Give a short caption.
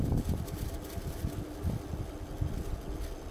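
Wind buffeting the microphone of a handlebar-mounted camera on a moving bicycle: uneven low gusts of wind noise with a faint hiss above them.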